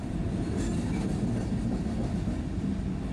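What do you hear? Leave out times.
Coal cars of a Union Pacific coal train rolling past.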